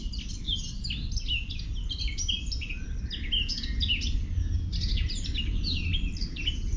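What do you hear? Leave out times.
Woodland songbirds singing.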